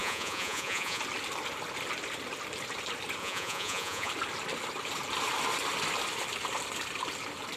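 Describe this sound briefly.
A dense crowd of fish, golden common carp among them, thrashing at the surface of a pond in a feeding frenzy.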